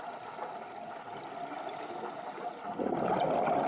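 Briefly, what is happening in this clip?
Scuba diver breathing through a regulator underwater.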